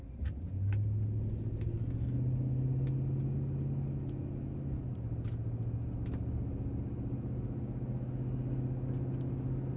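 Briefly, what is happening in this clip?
Car engine and road noise heard from inside the cabin while driving.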